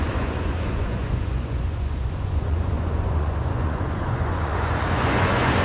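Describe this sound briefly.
Atlantic Ocean surf.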